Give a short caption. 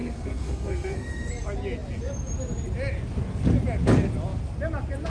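Steady low rumble of a boat under way, with wind on the microphone, and people talking in the background.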